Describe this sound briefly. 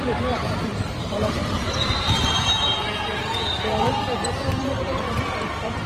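Gym ambience: volleyballs bouncing and being struck on a hardwood floor, scattered all through, over the chatter of many voices and a few short high squeaks.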